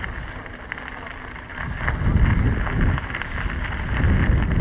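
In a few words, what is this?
wind noise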